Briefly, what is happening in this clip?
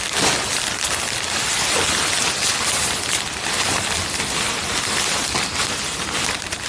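Heavy canvas tent fabric rustling and crumpling as it is hauled out and spread over gravel, over a steady hiss of light rain.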